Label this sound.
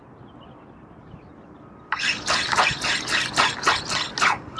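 fishing reel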